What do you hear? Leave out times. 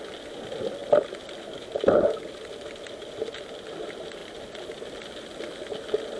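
Muffled underwater sound picked up through an action camera's waterproof housing: a steady hum with occasional knocks.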